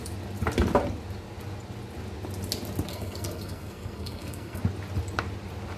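Water draining and dripping out of a plastic bottle of sprouted mung beans into a stainless-steel sink, with scattered small clicks and a louder knock about a second in.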